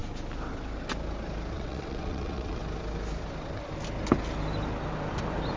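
BMW 520d's four-cylinder diesel engine idling, a steady low hum heard from inside the cabin, with a single sharp click about four seconds in.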